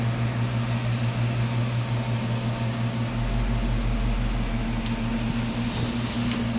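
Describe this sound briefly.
Electric fan running steadily in a grow tent: a constant low motor hum with a hiss of moving air.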